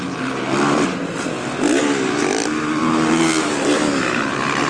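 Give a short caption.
Four-stroke motocross race bikes revving hard and changing gear as they race past on the track, the engine pitch climbing and dropping in several loud waves.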